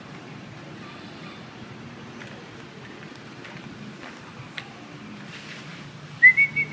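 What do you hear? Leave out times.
A person giving short, rising high-pitched whistles to call a puppy.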